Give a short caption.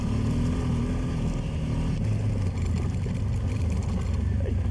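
Adventure motorcycle engine pulling along a dirt track, its note rising and falling with the throttle.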